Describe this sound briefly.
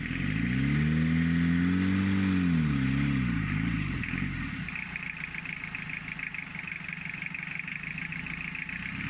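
Toyota 2C four-cylinder diesel engine running after its fuel system has been bled.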